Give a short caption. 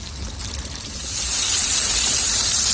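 Lemon slices sizzling in hot olive oil and butter in a Fry-Bake pan over a bed of coals.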